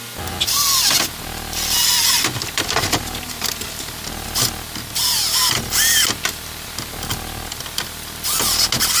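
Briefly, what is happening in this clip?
Cordless drill-driver run in several short bursts, its motor whining up and down as it drives screws through a steel piano hinge into the wooden bed top.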